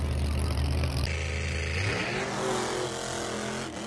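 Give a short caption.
Monster truck engines running loud, revving up and down, over the noise of the grandstand crowd.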